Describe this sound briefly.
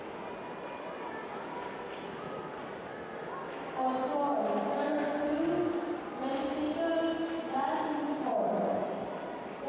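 Steady murmur of a large indoor hall.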